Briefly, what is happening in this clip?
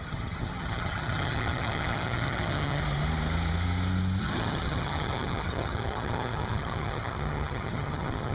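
City road traffic: cars, buses and minibuses driving past.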